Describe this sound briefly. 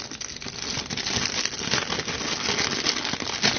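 Clear plastic bag crinkling and rustling as hands handle it and pull it open.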